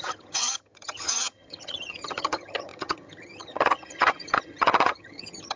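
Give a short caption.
Cordless drill driving screws into wooden 2x4 studs in a long series of short bursts, about fifteen to twenty, with brief pauses between them.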